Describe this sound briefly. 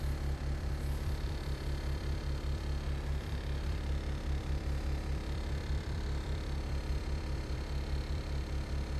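Optare Solo SR single-deck bus's diesel engine idling steadily, heard from inside the bus.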